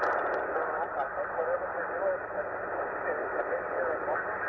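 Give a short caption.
Tecsun PL-990x shortwave receiver in lower sideband mode being tuned by hand across the 40-meter amateur band: steady band hiss through the narrow sideband filter, with off-frequency single-sideband voices warbling in and out, too garbled to make out words.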